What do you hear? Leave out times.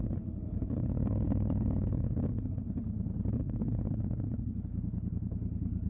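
Triumph Scrambler 1200 XC's 1200 cc parallel-twin engine on the move.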